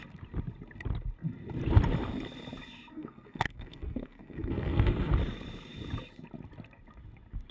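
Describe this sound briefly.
Scuba diver breathing through a regulator underwater.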